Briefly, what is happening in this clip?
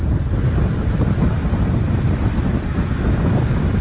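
Heavy wind buffeting on the microphone of a camera moving at cycling speed, a steady low rush.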